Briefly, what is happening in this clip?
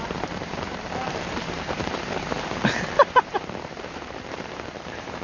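Steady heavy rain falling on a paved road and puddles, an even hiss.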